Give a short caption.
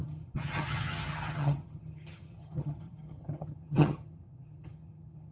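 A paper towel rustling and chicken bones being gathered up and dropped into a trash bin, with a few knocks.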